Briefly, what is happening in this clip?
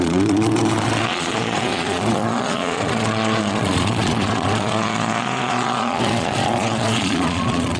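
Mud racing truck engines revving hard through a mud pit, the pitch rising and falling over and over with each stab of the throttle.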